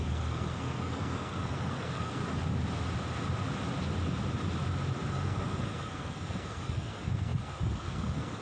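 Muddy river in heavy flood, fast turbulent water rushing and churning in a steady wash of noise, with wind buffeting the microphone.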